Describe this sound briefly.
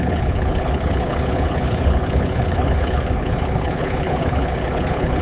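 Mercedes-Benz C300 V6 engine idling steadily, a little rough but not real rough, rougher than it should be for this engine.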